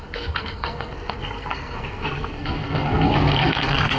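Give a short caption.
A bicycle riding past on a gravel path.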